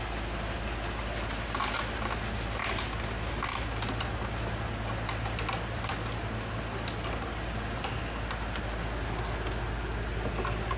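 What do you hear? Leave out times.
Scattered light clicks and taps from hands working a cracked plastic quad fender and its zip-tie stitching, over a steady low hum.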